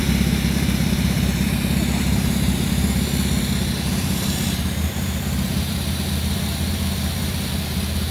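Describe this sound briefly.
Truck engine idling steadily, its exhaust driven through a hose into an inflatable X-Jack exhaust jack as the bag fills and lifts the vehicle. The sound eases off gradually.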